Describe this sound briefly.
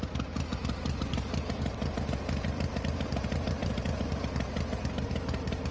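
Vehicle engine running with a fast, even firing pulse.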